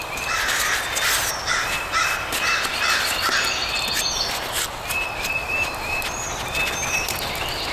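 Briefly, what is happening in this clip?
Woodland dawn chorus: many birds repeating short down-slurred chirps, with crows cawing.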